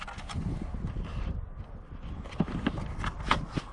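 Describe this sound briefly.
Irregular clicks and knocks over a low rumble, typical of a hand-held camera being moved about and of footsteps on the ground.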